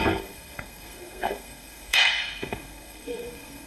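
Kitchenware being handled: a few light knocks and one sharp, briefly ringing clink about two seconds in, as a stainless steel mesh strainer and a small glass bowl are set down on the board.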